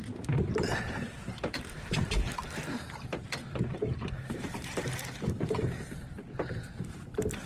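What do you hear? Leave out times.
A conventional fishing reel being cranked to reel in a hooked fish. The reel and rod handling make many irregular clicks and knocks, a few of them louder.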